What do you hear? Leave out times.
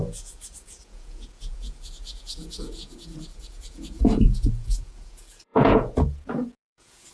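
Hard knocks of a wooden DP-27 butt stock and parts being handled and set down on a wooden workbench.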